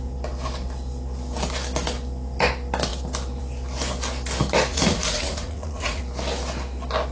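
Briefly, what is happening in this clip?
Knife cutting through a whole milkfish on a plastic cutting board: rasping, crunching strokes through skin, flesh and bone, with irregular sharp knocks of the blade against the board.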